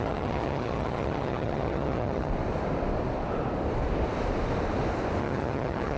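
Steady rush of wind on the microphone mixed with surf breaking on a rocky shore, with a low, buffeting rumble underneath.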